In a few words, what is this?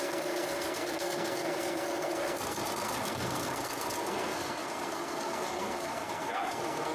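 bakery machine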